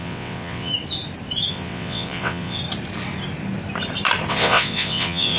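Small birds chirping in short, high, repeated calls. In the second half come several sharp metallic clinks of small steel toy utensils being knocked together and set down.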